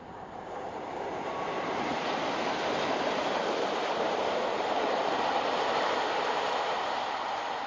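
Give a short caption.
A pair of diesel locomotives, one of them a Class 37, passing through the station and drawing away.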